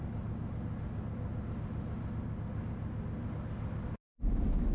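Steady low hum of the Spirit of Tasmania car ferry's machinery, heard on the open deck beneath the funnel, with a hiss above it. About four seconds in the sound cuts out briefly, then a louder, deeper rumble takes over.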